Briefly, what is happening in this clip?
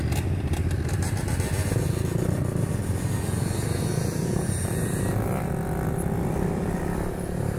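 Kawasaki Z125's 125 cc single-cylinder engine with an aftermarket full exhaust, running under way through the gears.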